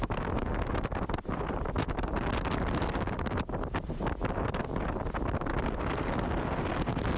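Wind buffeting the microphone on the open deck of a cruise ship: a continuous low rushing roar with irregular gusty thumps.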